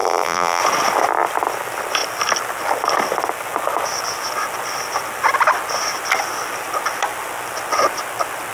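Irregular light splashes, drips and handling noises as a just-caught bass is held and lowered to the water from a float tube, with a sharp click about six and a half seconds in.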